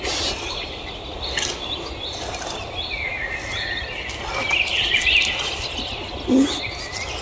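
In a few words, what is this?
bird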